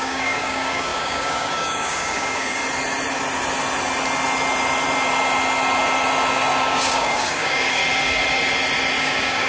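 Hand-held hair dryer blowing a steady stream of air over wet acrylic paint in a Dutch pour, a constant motor whine over the rush of air.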